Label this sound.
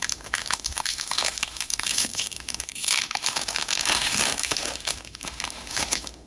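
card pack wrapper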